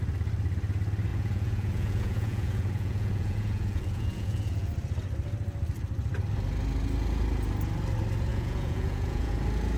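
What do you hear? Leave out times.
Tuk-tuk (auto-rickshaw) engine running as it drives, with a steady low drone.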